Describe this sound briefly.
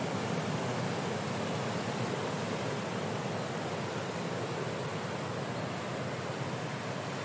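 Ocean surf rushing steadily.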